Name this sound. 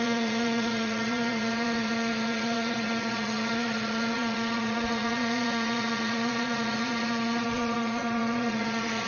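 air scribe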